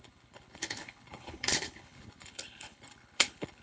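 Felt-tip markers being handled on a desk: a few light clicks and taps, and one sharp click a little before the end.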